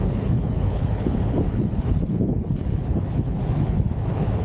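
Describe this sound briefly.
Wind buffeting the camera's microphone: a steady low rumble with no breaks.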